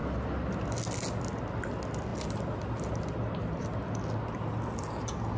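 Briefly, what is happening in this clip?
Crisp, flaky paratha-dough crust of an egg tart crackling and crunching as it is broken apart by hand, in a series of short irregular crackles.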